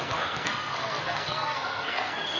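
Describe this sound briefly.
Volleyball hall: sharp smacks of volleyballs being hit and bouncing, scattered throughout, with short high sneaker squeaks on the court floor, over constant crowd chatter echoing in a large hall.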